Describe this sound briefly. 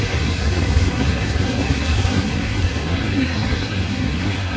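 Loaded coal hopper cars of a freight train rolling past on steel rails: a steady, deep, unbroken rumble of wheels on track.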